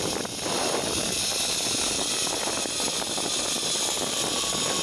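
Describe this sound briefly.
Zipline trolley pulleys running along the cable, a loud steady whirring mixed with wind rushing over the microphone.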